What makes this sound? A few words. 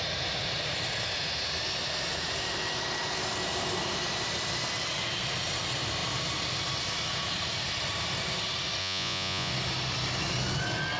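jet engine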